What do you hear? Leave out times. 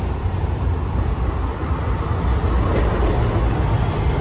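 Hiroshima Electric Railway low-floor articulated tram rolling into the stop alongside the platform. It grows louder as it draws level.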